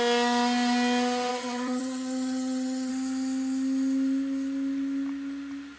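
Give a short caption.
Toilet cistern refilling: the fill valve hums with a steady tone that climbs slowly in pitch as the tank fills.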